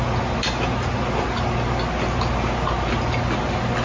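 Close-miked chewing of a ranch-seasoned cucumber slice with the mouth closed: soft, irregular wet mouth clicks, the clearest about half a second and three seconds in, over a low steady hum.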